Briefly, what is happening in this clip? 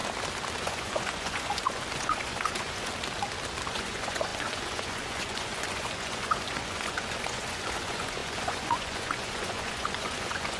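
A steady crackling hiss with many scattered sharp ticks, unchanging throughout, like rain on a surface.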